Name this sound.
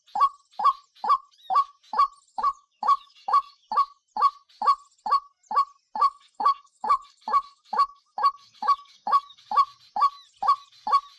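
bird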